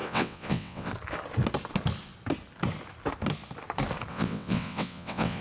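Plastic latches of a Pelican 1780 hard case being snapped shut on the lid: a rapid, irregular series of sharp clicks and knocks.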